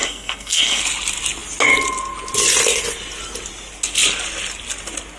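Handfuls of wet, washed basmati rice dropped into a stainless-steel pot of hot water, with soft splashes and rustles. About one and a half seconds in, a sharp metallic clink rings briefly as the steel vessels knock together.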